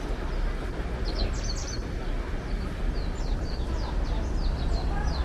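Small songbirds chirping in the trees, a quick series of short high chirps that each fall in pitch, beginning about a second in, over a steady low outdoor background noise.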